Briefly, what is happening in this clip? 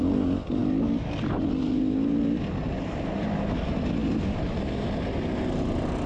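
Beta enduro motorcycle engine being ridden hard, its pitch climbing and dropping again and again as the throttle is opened and closed, with a few sharp knocks along the way.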